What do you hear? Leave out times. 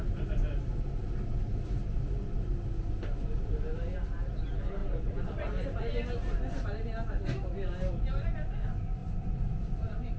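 London Underground Central line train (1992 stock) heard from inside the carriage, running slowly into a station and coming to a stand with a steady low rumble.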